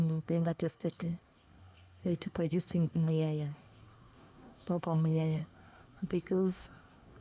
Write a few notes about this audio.
Margaret describes the many different traditional uses of Baobab